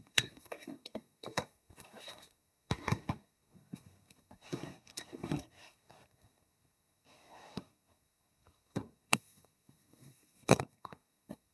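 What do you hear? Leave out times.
Handling noise: irregular knocks, taps and rustles as a Nintendo 3DS is picked up and moved around close to the microphone.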